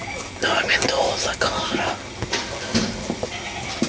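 A person whispering close by, the words unclear.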